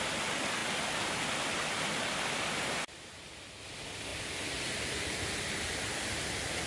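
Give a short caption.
Waterfall and rocky mountain stream rushing: a loud, steady noise of falling and running water.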